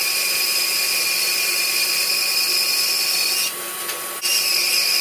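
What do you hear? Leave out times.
Record Power bandsaw with a brand-new 6 mm blade running and resawing a thick softwood beam, going through easily.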